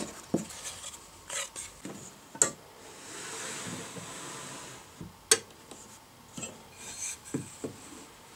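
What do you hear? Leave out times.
Wooden jig parts handled on a wooden workbench: a slotted wooden arm sliding and rubbing over its pin and bolt, with many light wooden knocks and clicks and a few longer scraping rubs.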